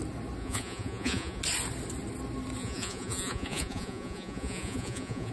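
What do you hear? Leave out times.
Paper pull-tab tickets being handled and their perforated tabs torn open: several sharp paper snaps and rustles over a steady background hum.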